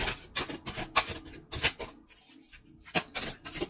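A deck of tarot cards being shuffled by hand: a quick run of crisp flicking and rubbing card sounds, a short pause past the middle, then more shuffling.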